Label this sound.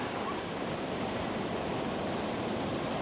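ocean surf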